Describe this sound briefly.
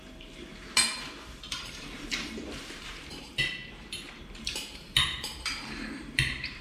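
Eating at close range: a metal fork clinking and scraping on a ceramic plate of pasta, with a handful of sharper clinks, and chewing and mouth sounds between them.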